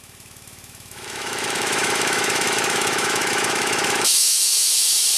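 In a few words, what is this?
air compressor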